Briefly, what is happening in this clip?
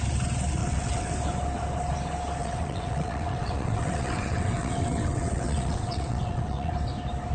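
Steady low machine rumble with a constant whining tone held on one pitch.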